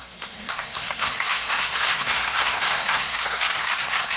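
Congregation applauding: scattered claps at first, thickening into steady applause from about a second in and thinning out near the end.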